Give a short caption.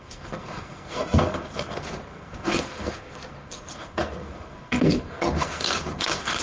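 Plywood crate lid being pried up with a flat-bladed tool.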